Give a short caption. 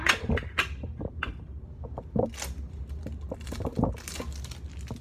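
Handling noise on the camera: a scatter of irregular clicks and taps with a few short rustles, as fingers move over the device.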